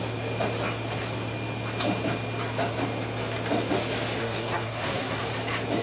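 Setsugekka diesel railcar running along the track, heard from inside its front cab: a steady low engine hum with scattered knocks and clacks from the wheels on the rails.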